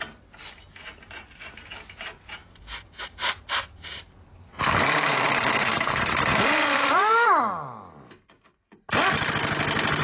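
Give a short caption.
Nuts and a bolt being started by hand on a new lower ball joint, with light metal clicks.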